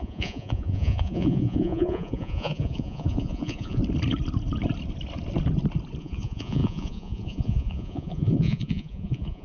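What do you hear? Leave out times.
Muffled underwater sound of moving river water heard by a submerged camera.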